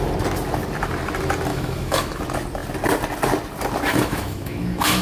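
Fishing lures in their plastic packaging being handled: light rustling and scattered sharp clicks, the loudest near the end, over a low steady hum.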